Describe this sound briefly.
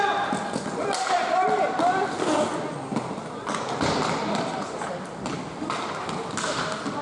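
Indistinct voices calling out during an inline hockey game, with scattered knocks and taps of sticks and puck on the rink floor and boards.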